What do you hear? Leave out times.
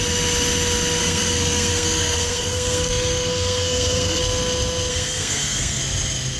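Speedboat's outboard motor running hard under way, with a steady low drone.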